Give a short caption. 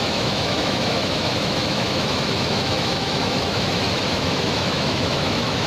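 Water rushing steadily from open dam gates, falling in several heavy jets onto the concrete below.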